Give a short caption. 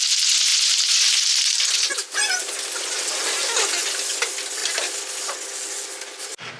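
Audience applauding.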